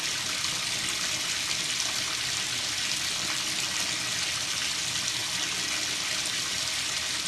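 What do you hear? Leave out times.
Bathtub tap running steadily, its stream pouring into a tub of foamy bath water.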